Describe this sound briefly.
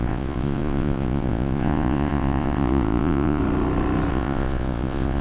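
Yamaha Road Star Warrior 1700's air-cooled V-twin running at highway cruising speed, with wind rush on the helmet microphone.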